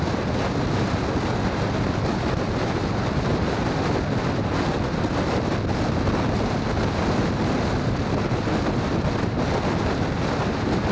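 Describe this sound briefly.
Steady wind noise rushing over the microphone of a vehicle cruising at highway speed, with engine and road noise mixed in.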